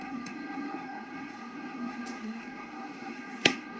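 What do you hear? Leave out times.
Table knife cutting fruit on a plate.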